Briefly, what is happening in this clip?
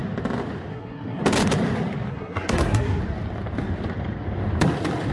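Daytime fireworks: aerial shells bursting overhead in loud, sharp bangs at irregular intervals, several coming in quick clusters, over a constant low rumble.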